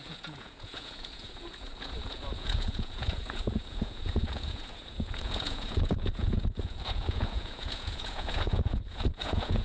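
Mountain bike ride down a rough dirt trail: wind buffets the camera microphone, with repeated knocks and rattles of the bike over roots and ruts, growing louder over the first few seconds as speed builds.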